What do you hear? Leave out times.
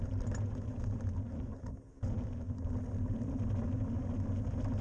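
Mountain bike riding fast down a dirt forest trail: a steady loud low rumble of the tyres on the packed dirt and stones, with wind buffeting the bike-mounted camera's microphone.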